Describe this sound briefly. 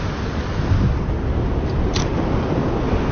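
Ocean surf breaking and washing over a rock ledge, rising and easing as the waves come in, with wind buffeting the microphone.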